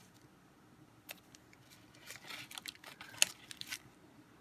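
Small plastic bead bag rustling and little metal charms clicking as they are handled, with one sharp click about three and a half seconds in.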